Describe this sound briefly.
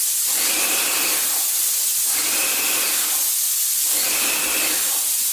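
Airless paint sprayer spraying primer.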